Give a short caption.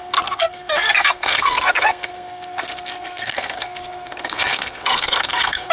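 Hard plastic toy playset parts being handled and snapped together: irregular clicks, knocks and squeaky scraping of plastic on plastic.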